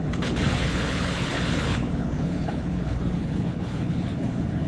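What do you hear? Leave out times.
A steady white-noise hiss over a low, even droning hum.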